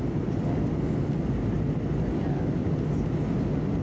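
Steady low rumble of cabin noise inside an Airbus A320 in flight, heard from a window seat over the wing.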